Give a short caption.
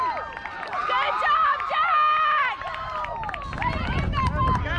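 Spectators shouting and cheering on young baseball players running the bases: many overlapping, high-pitched voices holding long yells.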